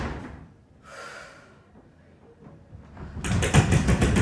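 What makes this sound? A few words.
glass door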